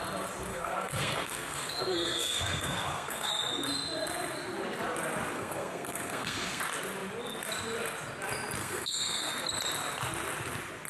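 Table tennis rally: the ball clicking off bats and table at irregular intervals, with a few short high squeaks, over background voices in a sports hall.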